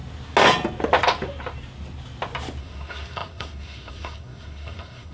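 Metal clatter from the valve cover and metal drip tray of a Briggs & Stratton OHV engine being picked up: one loud clank about half a second in, then a few lighter knocks and small ticks.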